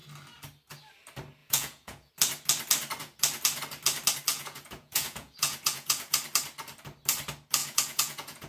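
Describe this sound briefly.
Silver Reed 7200 portable manual typewriter being typed on: fast runs of sharp key clacks, broken by several short pauses.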